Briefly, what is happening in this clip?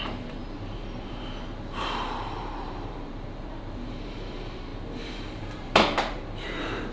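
Cable back-pressure machine loaded with 75 kg weight plates: a quiet stretch while the lift is set up and pulled.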